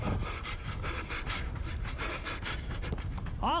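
Heavy panting of a footballer sprinting with a head-mounted camera, over rhythmic footfalls and low rumble on the microphone; a player shouts near the end.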